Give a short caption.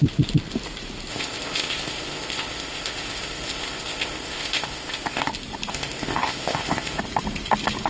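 Underwater sound picked up by a camera housing on a speargun: scattered sharp clicks and crackles over a low hiss.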